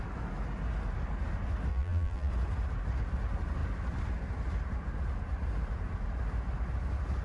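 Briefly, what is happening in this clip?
Car driving at highway speed, heard from inside the cabin: a steady low rumble of engine and tyres.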